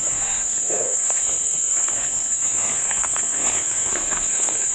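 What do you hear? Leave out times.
Insects chirring in a continuous high-pitched drone, with a few faint clicks and rustles.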